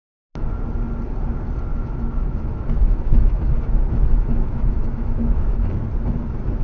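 Road and wind noise inside a car driving at highway speed, picked up by a dash cam: a steady low rumble that starts suddenly about half a second in, after silence.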